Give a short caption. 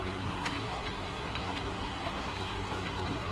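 Cab ambience of a parked semi truck.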